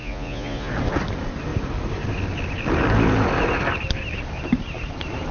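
Feeder rod being cast: the line hisses off the reel as the feeder flies out, followed by a rougher rushing noise lasting about a second and then a sharp click.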